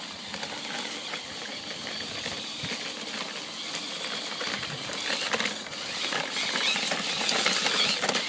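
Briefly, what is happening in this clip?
Home-built 1:10 scale RC rock crawler driving through snow.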